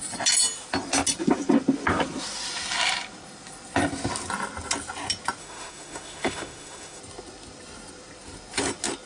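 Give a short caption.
Scattered light clicks and metal clinks as a diecast metal model plane and its small parts are handled and taken apart on a cutting mat.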